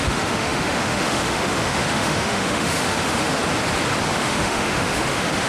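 Rough sea surf breaking and foaming over rocks: a steady, even rush of water noise with no single distinct crash.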